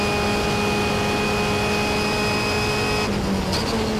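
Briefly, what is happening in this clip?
Onboard sound of a Carbir DS3 Formula Continental's 2-litre Ford Zetec four-cylinder engine at racing speed.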